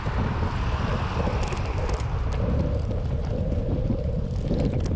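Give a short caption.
Wind rumbling over an action camera's microphone during a bicycle ride, over road and tyre noise, with scattered clicks and rattles.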